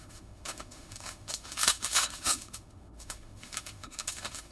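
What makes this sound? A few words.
card pack wrapper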